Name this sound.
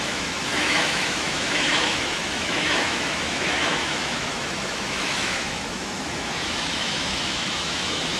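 freight train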